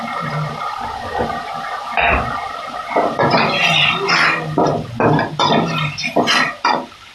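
Metal spatula scraping and knocking against an aluminium wok as cabbage and chillies are stir-fried in a little added water, over a steady sizzle. The scrapes start about one and a half seconds in, come about a dozen times, and thin out near the end.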